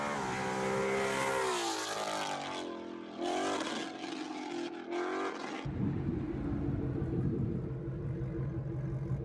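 Ford Mustang GT 5.0 V8 exhaust through long-tube headers and a Corsa exhaust with resonators: the engine note rises and falls as the car accelerates past. After a sudden change it settles to a steady low rumble, and near the end the revs climb as the car pulls away.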